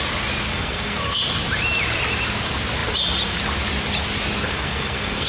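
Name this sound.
bird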